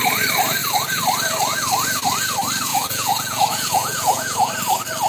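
An emergency vehicle siren in fast yelp mode, its pitch sweeping up and down about three times a second without a break.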